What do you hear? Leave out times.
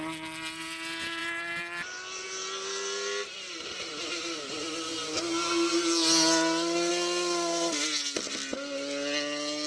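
Speedcar GTR race car engine revving hard at high rpm, its pitch climbing in each gear and dropping at each upshift. The sound changes abruptly several times as roadside and onboard recordings are cut together.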